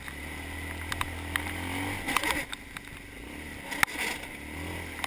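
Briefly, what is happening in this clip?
Sport ATV (quad bike) engine running on a dirt trail, its pitch rising and falling as the throttle is worked.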